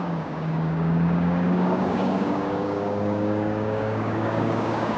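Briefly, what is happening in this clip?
Two-bladed helicopter flying with an underslung load on a long line, its rotor and engine running steadily.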